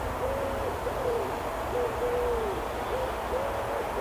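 A bird calling with a run of low hoots, several short notes that rise, hold and fall away, over faint background noise.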